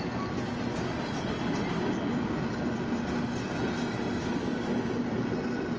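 Freight cars of a mixed manifest train (covered hoppers, boxcars, tank cars) rolling past close by. Steady noise of steel wheels on the rails, with scattered clicks and a steady low hum.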